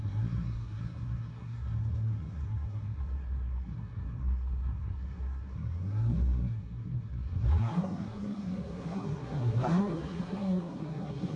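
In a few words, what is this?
car exhaust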